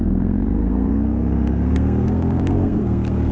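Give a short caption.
Yamaha MT-01's big air-cooled V-twin accelerating hard.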